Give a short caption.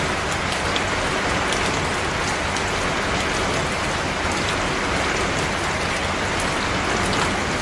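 Steady rain falling, an even hiss with scattered drop ticks.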